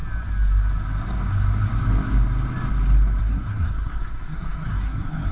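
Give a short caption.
Loud, steady exhaust rumble of a pulling truck's small-block V8, running at low throttle with small swells in level as it creeps along.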